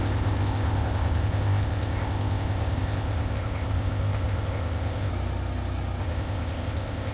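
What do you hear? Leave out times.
Tractor engine running steadily under load while pulling a potato planter through the field.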